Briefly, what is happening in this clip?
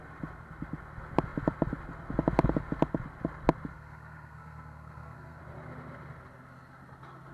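Motorcycle riding at freeway speed, wind rush and engine noise, fading as the bike slows and pulls onto the shoulder.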